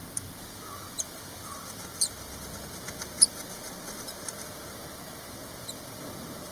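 Barn swallow nestlings about five days old giving faint, scattered high squeaky peeps, the loudest two coming about two and a half and nearly three and a half seconds in.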